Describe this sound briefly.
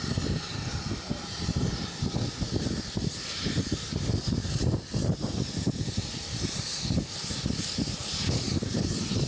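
GWR 56xx 0-6-2 tank engine No. 5643 running slowly into the station, with a low rumble and irregular knocks from its wheels and motion.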